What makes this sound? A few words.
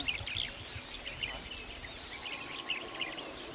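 insects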